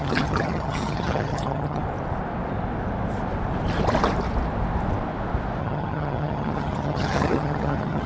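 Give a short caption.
Kayak paddle strokes in calm river water: irregular splashes and drips from the paddle blades over a steady low rush of water.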